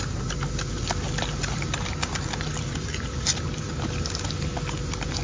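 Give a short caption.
Golden snub-nosed monkeys eating lettuce and fruit: many small, scattered crunching clicks of chewing and handling food over a steady low background hum.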